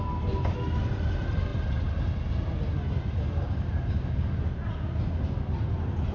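Motorcycle engines running among the gathered bikes: a dense, steady low rumble with faint voices under it.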